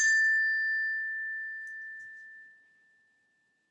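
A small bell struck once, a clear ringing tone that fades away over about three seconds. It is the page-turn signal of a read-aloud storybook.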